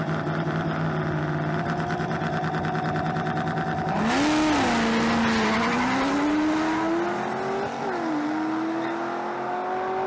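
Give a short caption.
A turbocharged LS-swapped 1981 Ford Fairmont and a Corvette ZR1 idling side by side.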